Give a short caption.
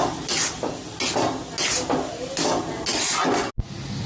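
A steel spoon scrapes and knocks rapidly against a steel kadai as freshly added semolina is stirred into simmering water for upma, kept moving so it doesn't form lumps.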